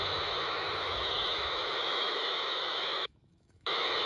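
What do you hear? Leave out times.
Steady static hiss from a handheld scanner's loudspeaker tuned to low-band VHF FM, with no transmission coming through.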